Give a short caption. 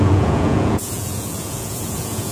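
Paint spray gun hissing in repeated bursts as the trigger is pulled and released between passes, over the steady hum of the paint booth's air handling.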